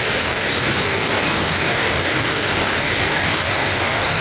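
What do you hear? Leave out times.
Heavy downpour of rain and hail at night, a dense, steady hiss of precipitation on streets and roofs.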